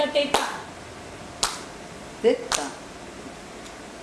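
Single hand claps keeping the tala for a Bharatanatyam Allaripu, three sharp claps about a second apart. The end of a chanted line of rhythm syllables comes at the start, and a short chanted syllable falls between the second and third clap.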